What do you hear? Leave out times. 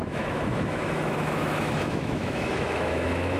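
Wind buffeting the microphone over the low hum of vehicle engines.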